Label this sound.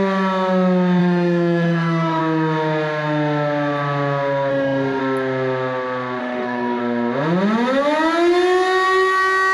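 siren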